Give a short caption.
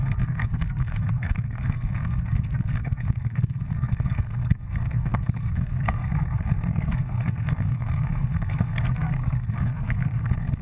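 Steady low rumble of a fast ride along a leaf-covered dirt trail, with wind buffeting the camera microphone.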